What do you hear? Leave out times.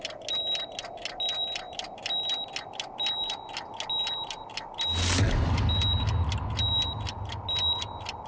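Suspense background score.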